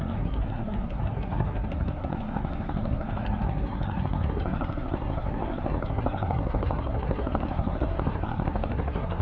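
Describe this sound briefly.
A wooden passenger boat's inboard engine running steadily with a rapid, even chugging.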